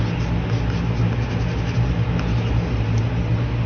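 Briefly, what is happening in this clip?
Steady low background hum.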